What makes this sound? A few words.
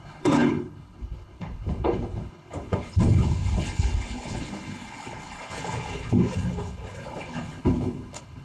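water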